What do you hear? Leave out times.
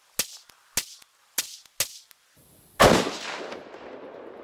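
Rifle gunfire from a 20-inch heavy-barrel 6.5 Grendel AR-15.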